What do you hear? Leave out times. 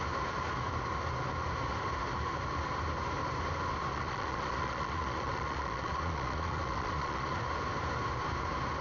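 Steady running noise of a moving vehicle: a low rumble with a constant high whine over it, unchanging throughout.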